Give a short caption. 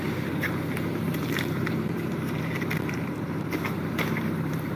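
Vehicle engine idling, a steady low hum, with light rustles and small clicks of clothing and handling close to the microphone.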